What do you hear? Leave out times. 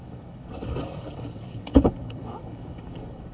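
A few sharp knocks and thumps on a bass boat while an angler fights a hooked bass.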